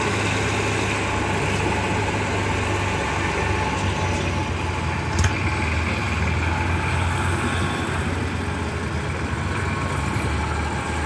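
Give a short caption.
Eicher 5660 tractor's diesel engine running steadily near idle while the hydraulic tipping trailer unloads soil.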